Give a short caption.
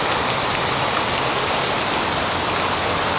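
A steady, even rushing noise with no breaks or distinct events.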